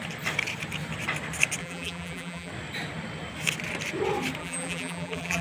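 Small paper booklet being handled: scattered faint clicks and rustles of the paper over a steady low hum, with one brief low pitched sound a little past the middle.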